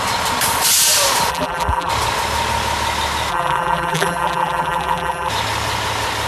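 Front-loader garbage truck stopping at the curb: a short, loud air-brake hiss about a second in, then the engine idling steadily.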